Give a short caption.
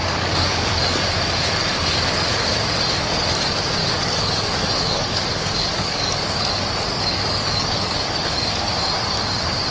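Crickets chirping in a steady chorus, a pulsing high trill that goes on without a break.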